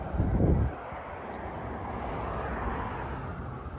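A low thump just under a second in, then the rushing sound of a passing vehicle that swells and fades over about three seconds.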